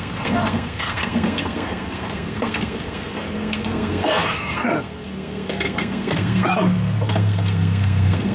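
Background noise at a street-food stall: a few short, sharp knocks and clatters over a low steady hum, which grows louder near the end like a passing engine.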